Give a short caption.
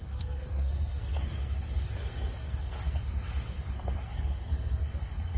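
Forest ambience.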